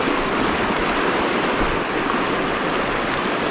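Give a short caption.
Shallow rocky river rushing steadily over riffles and small rapids.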